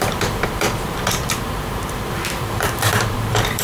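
About a dozen light, irregular clicks and taps of small screws and a screwdriver being handled against a laptop's plastic bottom case while the case screws are taken out.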